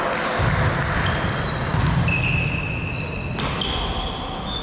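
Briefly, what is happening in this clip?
Volleyball rally in an echoing sports hall: the ball struck several times.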